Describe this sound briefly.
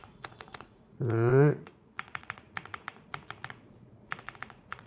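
Typing on a Spark 67 65% mechanical keyboard fitted with Marshmallow switches: a fast, continuous run of keystrokes with a couple of brief pauses.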